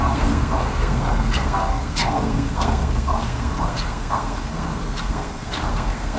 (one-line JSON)
{"title": "Maria Valeria Bridge, Sturovo-Esztergom, Traffic", "latitude": "47.80", "longitude": "18.73", "altitude": "101", "timezone": "GMT+1"}